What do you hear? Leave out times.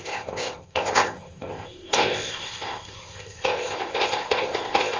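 Steel ladle stirring and scraping against the sides and bottom of an iron kadai, mixing spice powders into a tamarind liquid. It makes repeated quick scraping strokes with short pauses between bouts.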